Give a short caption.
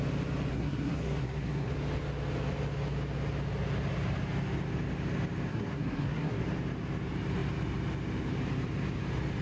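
Floatplane engine and propeller droning steadily in flight, heard from inside the cockpit.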